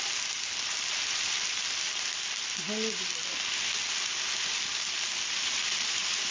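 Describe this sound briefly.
Sliced onions with chili, cumin and garlic pastes sizzling in hot soybean oil in a black wok (kadai), stirred with a metal spatula that now and then clicks against the pan.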